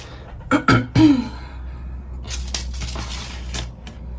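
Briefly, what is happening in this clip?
Plastic sorting trays of diamond-painting drills being handled and set down on a wooden table.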